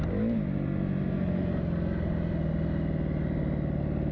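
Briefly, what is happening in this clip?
Dirt bike engine running under riding, its revs rising and falling as the rider accelerates and eases off, with a few brief bursts of hiss.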